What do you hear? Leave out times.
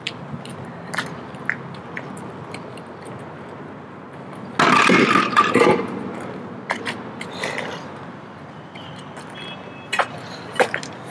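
Steel beer keg set down on concrete among other kegs.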